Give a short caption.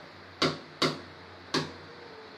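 Hand hammer striking on a tiled wall.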